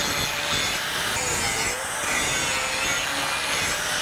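Angle grinder with a hard grinding disc working along a forged steel knife blank, grinding off the forge scale: a steady, hissing grind over the motor's whine, which dips slightly a couple of times as the disc is pressed in.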